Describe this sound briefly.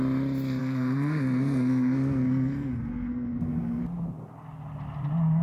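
Off-road race buggy's engine running hard at steady high revs as it passes close on dirt.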